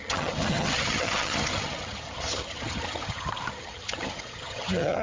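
A person diving headfirst into a creek: a loud splash about a third of a second in, then water churning and sloshing as he swims. Near the end a loud pitched sound begins.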